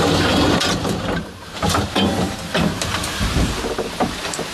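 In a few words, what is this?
elevator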